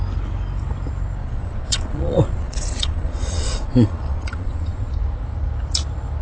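A green young tamarind pod being snapped and peeled by hand: several sharp, crisp snaps a second or more apart, with a brief rustle once or twice.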